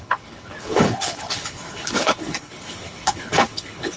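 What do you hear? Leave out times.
A handful of sharp knocks and clatters at irregular intervals, with light handling noise between them.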